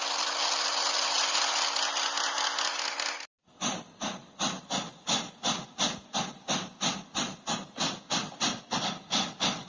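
A long, loud hiss of steam with a low steady tone held under it, cut off abruptly about three and a half seconds in. Then a steam locomotive chuffs, its exhaust beating evenly about three times a second.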